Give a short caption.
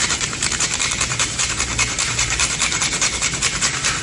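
Whole nutmeg grated on a small metal hand grater: a quick, regular run of dry scraping strokes.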